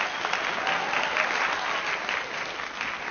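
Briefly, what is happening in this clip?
Crowd applauding and cheering.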